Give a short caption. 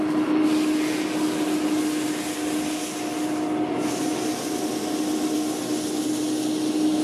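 Holder sidewalk tractor running with its front rotary broom sweeping grit off the sidewalk. The engine holds a steady tone over the hiss and scrape of the brush.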